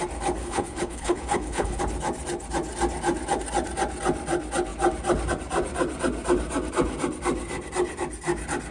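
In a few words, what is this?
hand saw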